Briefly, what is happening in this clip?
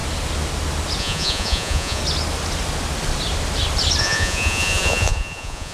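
Open-field outdoor ambience: scattered short high bird chirps over a steady low rumble and hiss.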